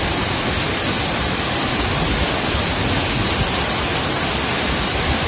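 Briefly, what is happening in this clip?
Rushing water of a mountain stream and waterfall: a steady, unbroken hiss of falling water.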